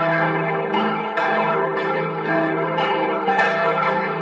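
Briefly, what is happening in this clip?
Church bells cast in 1951 by the Otto foundry of Hemelingen, swinging under electric ringing and heard close up inside the bell tower.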